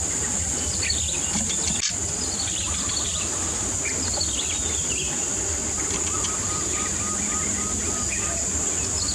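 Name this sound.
insect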